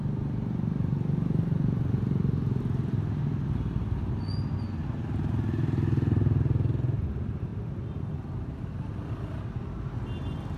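Street traffic: engines of passing motor vehicles, swelling early on and again, loudest, about two-thirds of the way through.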